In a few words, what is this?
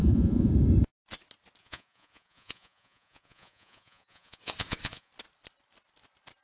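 furnace burner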